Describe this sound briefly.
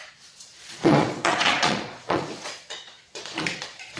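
Irregular knocks, clicks and scrapes of a chainsaw's parts and packaging being handled.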